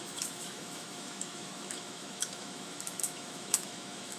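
Boiled crawfish being peeled by hand: faint scattered shell cracks and wet squishes, the sharpest click about three and a half seconds in, over a low steady background hum.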